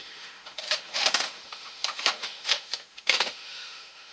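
VHS cassettes and their hard plastic cases being handled: a string of about six sharp clicks and clacks, some bunched in quick clusters.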